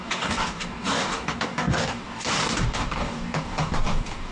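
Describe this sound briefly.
Rummaging and handling noises.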